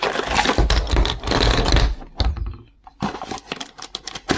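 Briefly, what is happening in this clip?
Small cardboard box of camera accessories being opened and emptied by hand: rustling and crinkling of packaging, with scrapes and small plastic clicks in irregular bursts.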